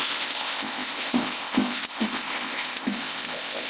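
Chili-tomato sambal terasi sizzling as it is re-fried in a pan, loosened with a little water. A wooden spatula stirs through it in strokes about twice a second.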